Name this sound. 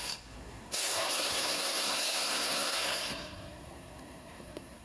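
power drill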